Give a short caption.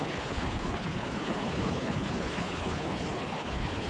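Steady wash of wind and sea water around a small boat.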